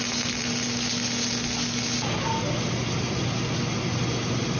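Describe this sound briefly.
Freshly roasted chicken drumsticks sizzling and crackling on a small oven's wire rack, with a steady hum under it.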